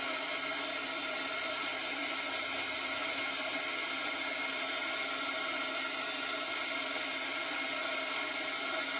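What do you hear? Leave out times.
Handheld heat embossing tool blowing hot air steadily, a fan rush with a constant whine, drying wet watercolour paint.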